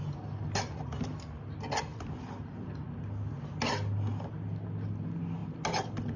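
A metal utensil clinking against a metal dinner plate four times, the two loudest about three and a half and five and a half seconds in, over a steady low hum.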